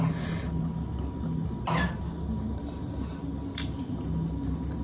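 Sparse eating sounds: a few sharp clicks of a metal fork against a ceramic plate and mouth noises from eating chow mein noodles, the loudest click about two seconds in, over a faint steady hum.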